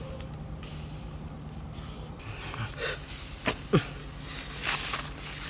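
Hard-shelled horned beetles rustling and clicking against a woven bamboo basket as hands stir through them, with sharp clicks and scratchy rustles starting about two and a half seconds in. A low steady hum runs under the first half.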